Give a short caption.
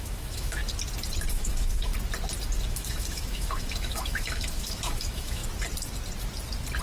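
Really old gasoline leaking from a broken valve on an old generator, dripping into a drain pan of gas below: many small, irregular drips in quick succession, faint.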